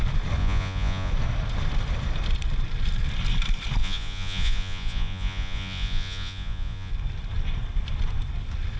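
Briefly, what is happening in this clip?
Mountain bike running fast down a dirt trail: wind rushing over the camera's microphone with a steady low rumble.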